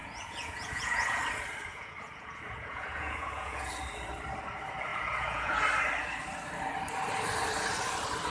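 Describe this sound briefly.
Street ambience: road traffic passing, swelling and fading.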